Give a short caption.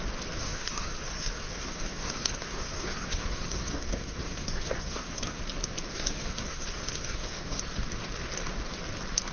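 Rain falling on an ice-crusted plastic tarp: a steady hiss dotted with many small sharp taps of drops striking the sheet.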